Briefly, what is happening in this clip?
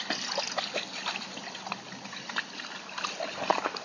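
An Irish Setter's paws splashing and wading through shallow lake water: a run of small, irregular splashes.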